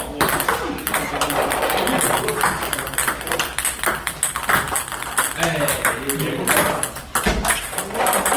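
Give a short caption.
Table tennis balls being hit and bouncing in a fast multiball drill.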